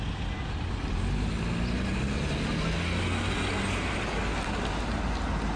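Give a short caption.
Riding a Sur Ron electric dirt bike through city traffic: a steady low road rumble and traffic noise, with a pitch rising a few times as speed picks up.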